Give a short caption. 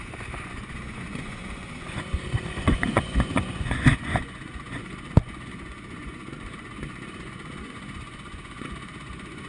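Several motocross bikes idling close by, with a few short rising revs.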